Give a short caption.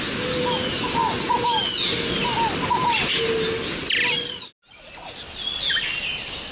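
White-winged Swallow twittering: scattered short high chirps and little trills, over a steady high thin whine.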